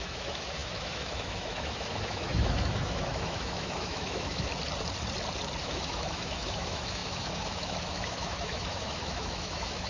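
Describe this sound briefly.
A steady rushing noise, like running water.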